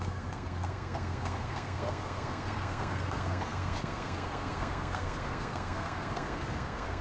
Dame Street, Dublin, Co. Dublin, Ireland - The Sunken Hum Broadcast 112 - Church Bells and City Traffic - 22 April 2013
Christchurch Cathedral in Dublin. Bells, voices, traffic, horsehoofs.
Republic of Ireland, European Union, 21 April 2013, 15:00